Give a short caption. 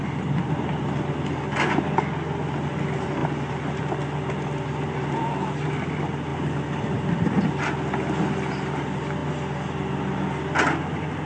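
Caterpillar tracked excavator running steadily while it digs.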